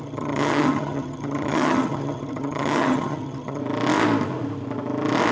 day of champions ... silverstone ... pit lane walkabout ... rode lavaliers clipped to hat to ls 11 ...